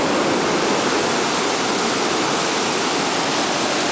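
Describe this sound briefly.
The Chasm waterfall, water pouring through a narrow rock gorge, heard close from above: a loud, steady rush with no breaks.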